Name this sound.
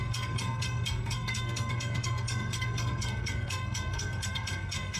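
crossing bell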